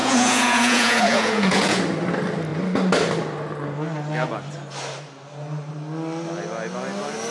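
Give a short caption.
Race car engine running hard through the gears, its pitch gliding up and stepping with each shift.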